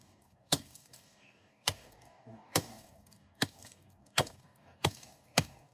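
Hammer bashing the burnt remains of a Sharp alarm clock on the ground: about a dozen sharp blows, spaced about a second apart at first and coming faster toward the end.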